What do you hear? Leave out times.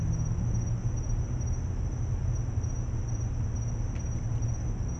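Night insects trilling steadily, a faint high-pitched pulsing trill that never breaks, over a faint low rumble.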